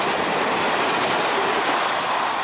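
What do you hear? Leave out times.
A 24-coach express train, hauled by a WAP-7 electric locomotive, running through as it picks up speed.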